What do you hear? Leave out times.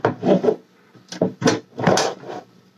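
Metal lunch-box-style tin being handled and opened by hand: a string of short, irregular scrapes and knocks from its lid and clasp.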